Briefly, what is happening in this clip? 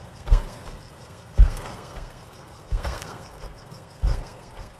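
Crickets chirping in a steady, finely pulsing high trill.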